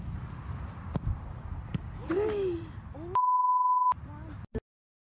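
A censor bleep, a steady single-pitched tone of under a second, masks a word in a voice's outburst about three and a half seconds in. Outdoor background noise and a short shout come before it, and the sound cuts off to silence soon after.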